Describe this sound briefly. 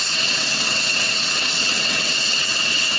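F-16 fighter's jet engine running at ground idle with a steady high whine.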